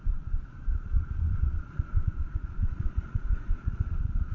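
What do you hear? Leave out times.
Wind buffeting an action camera's microphone: an uneven low rumble with frequent thumps. Behind it runs a steady high-pitched hum.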